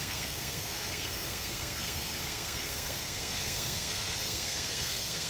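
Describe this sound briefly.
Steady rushing of a mountain stream, a continuous even hiss that changes tone abruptly a few times.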